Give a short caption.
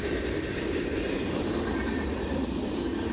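Freight cars of a mixed freight train rolling past close by: a steady, loud rumble of steel wheels on the rails.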